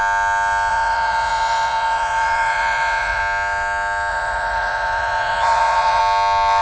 Kaliningrad, Russia, underwater pump
hydrophone in the water in hope to hear some living creatures. all what I heard was some pump working
Kaliningrad, Kaliningradskaya oblast, Russia, 8 June 2019